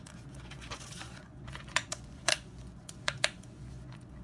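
Hard plastic hoverboard shell cover being handled by gloved hands: scattered sharp clicks and knocks as it is lifted and set against the frame, with a short rustle about a second in.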